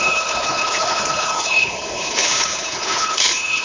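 Steady mechanical whirring with a thin high whine, under a few knocks and one sharp click about three and a half seconds in, made while the induction heater's braided coil and leads are handled and fitted over a rusty bolt.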